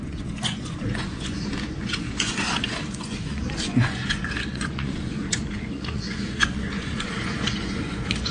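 Someone chewing and biting food close to the microphone: many small, irregular crunches and clicks.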